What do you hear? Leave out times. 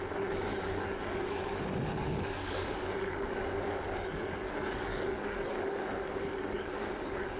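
Wind rushing over the microphone and bicycle tyres rolling on asphalt while riding along a paved road, with a steady hum underneath.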